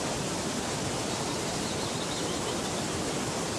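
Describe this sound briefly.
Waterfall: a steady rush of falling water.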